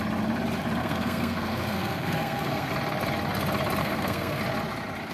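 Sonalika DI 745 tractor's diesel engine idling steadily, easing off slightly near the end.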